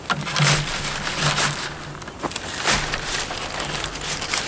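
Stiff burrawang fronds rustling and scratching against each other and the stick frame as they are laid onto a bush shelter, with several sharp crackles, the loudest about half a second in and again about two and a half seconds in.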